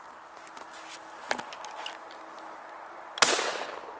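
A single loud shotgun shot about three seconds in, with a short fading echo. Before it come rustling and steps through tall grass.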